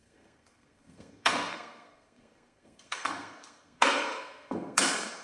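A steel linear rail and aluminium extrusion bars knocking together as the rail is shifted and seated on the frame. There are about six sharp knocks from about a second in, each dying away over about half a second, the loudest near the end.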